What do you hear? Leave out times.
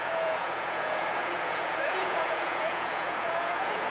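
Indistinct chatter of many voices overlapping in a steady murmur, with no single clear speaker.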